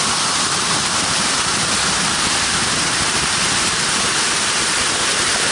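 Carbonated soda fizzing in a glass over ice cubes: a faint, steady hiss of bursting bubbles.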